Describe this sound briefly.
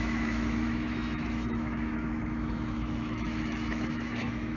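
Engine of land-levelling machinery running steadily.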